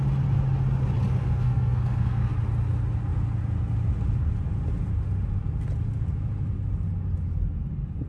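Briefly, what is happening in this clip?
Supercharged 6.2-litre HEMI V8 of a Dodge Challenger Hellcat Redeye under full acceleration.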